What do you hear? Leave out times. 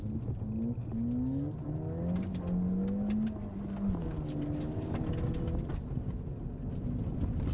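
Ford Fiesta ST's 1.6-litre turbocharged four-cylinder engine pulling up a dirt road, heard from inside the cabin. The engine note rises in pitch several times and drops back between, over steady tyre and gravel noise with scattered small clicks.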